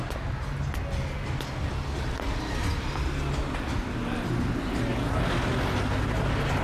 U-bahn station, Rosa Luxemburg Platz, Mitte, Berlin, Germany - walking, silence, train comes
Sonopoetic paths Berlin